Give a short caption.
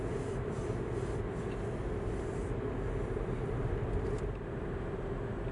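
Car driving along, heard from inside the cabin: steady engine and road noise.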